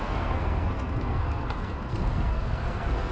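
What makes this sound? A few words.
traffic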